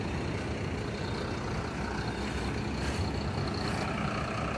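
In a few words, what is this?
bus engine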